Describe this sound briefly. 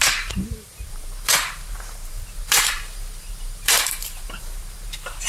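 A blade chopping at the base of a bamboo pole.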